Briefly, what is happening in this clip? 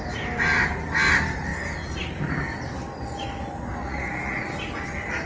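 Short, harsh animal calls repeating.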